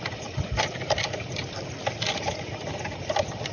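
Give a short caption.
Water trickling and dripping into a curbside storm drain inlet.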